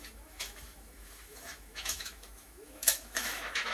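A quiet workroom with a faint steady hum while a pneumatic heat press holds closed on a garment. There are a few faint clicks and taps, and a sharper pair of clicks about three seconds in.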